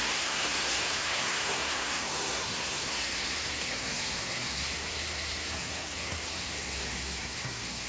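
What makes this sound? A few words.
stream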